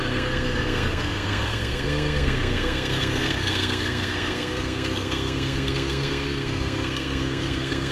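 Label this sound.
snowmobile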